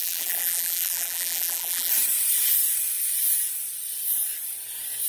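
Compressed air hissing steadily at the bottom of the filter/regulator bowl as the air-filter line is re-pressurized after a filter change. The hiss cuts off suddenly near the end.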